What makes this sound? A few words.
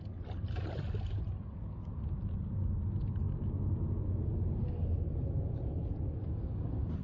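fish splashing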